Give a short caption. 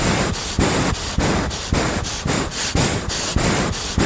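A cat's heavy breathing, sped up to three and a half times normal speed.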